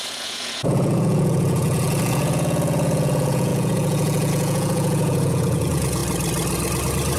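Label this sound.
buggy engine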